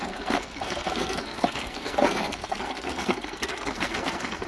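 Tour Easy recumbent bicycle rolling over a loose gravel road: a steady crunch and clatter of the tyres on the gravel, full of small irregular clicks.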